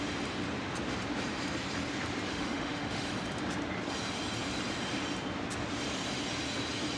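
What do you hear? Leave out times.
Conrail GE diesel-electric locomotives running past under power, a steady engine drone with faint clicking from the wheels over the rail joints.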